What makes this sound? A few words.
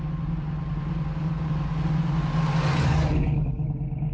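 car engine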